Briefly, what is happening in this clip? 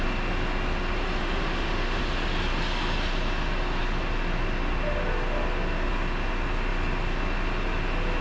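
Randen (Keifuku Electric Railroad) railcar heard from beside the driver's cab: a steady hum of the car's running and electrical equipment.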